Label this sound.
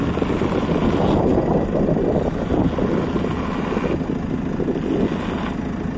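diesel engine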